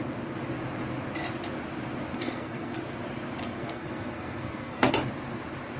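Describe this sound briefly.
Stainless-steel murukku press cylinder being handled: a few light metallic clinks.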